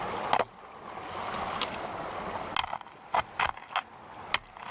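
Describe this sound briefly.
A small mountain creek running over rocks, a steady hiss of flowing water. It is broken by bursts of footsteps crunching on dry forest floor and by several sudden knocks and cut-offs.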